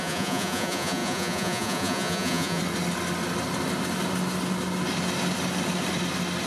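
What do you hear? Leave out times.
Kubota DC-108X combine harvester running steadily as it cuts rice: a constant diesel engine drone at an even pitch.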